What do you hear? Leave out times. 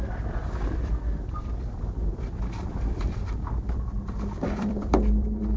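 Domestic goose calling in short repeated honks, with scattered sharp knocks and a steady low rumble underneath.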